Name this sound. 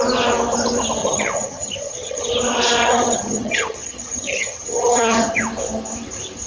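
insect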